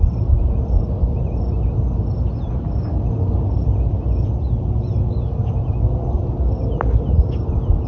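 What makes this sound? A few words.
golf putt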